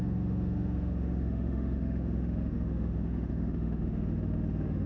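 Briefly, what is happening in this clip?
Triumph Scrambler 1200 XC's 1200 cc parallel-twin engine running under way, heard from the rider's position.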